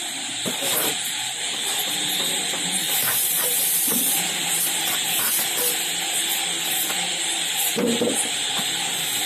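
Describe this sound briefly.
Raw jackfruit being pressed down onto an upright fixed cutting blade, the cuts heard as a few sharp crunches and knocks over a steady hiss.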